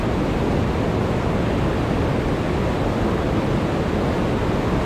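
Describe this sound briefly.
Whitewater rushing: a river pouring over a dam spillway and churning through rocky rapids below it. A loud, deep, unbroken rush that stays the same throughout.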